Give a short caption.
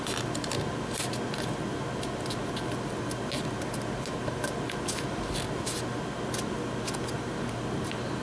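Origami paper being folded and creased by hand: faint, scattered crinkles and taps.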